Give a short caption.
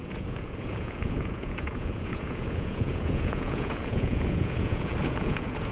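Mountain bike descending a dirt-and-gravel trail: wind buffets the microphone over a steady rumble of tyres on dirt.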